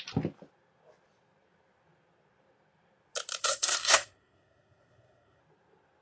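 Hook-and-loop strap on a toddler's slip-on sneaker being ripped open: a crackling tear lasting just under a second, about three and a half seconds in. About half a second in, a shorter rustle of the shoe being handled.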